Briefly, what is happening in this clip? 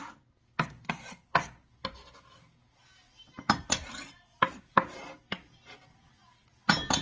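A utensil scraping, tapping and clinking against a cutting board and bowl as chopped onion and bell pepper are moved into the bowl. The strikes come irregularly, and a few leave a brief ring.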